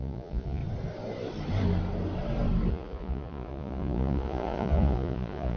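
Yamaha MT-07's parallel-twin engine running, its pitch rising and falling.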